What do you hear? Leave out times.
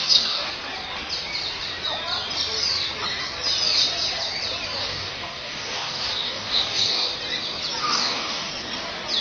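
Small birds chirping continuously: many short, high chirps in quick clusters over faint outdoor background noise.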